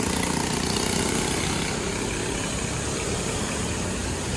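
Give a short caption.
City street traffic noise.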